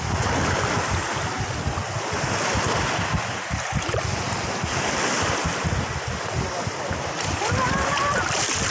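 Small waves washing in shallow sea water, with gusts of wind buffeting the microphone.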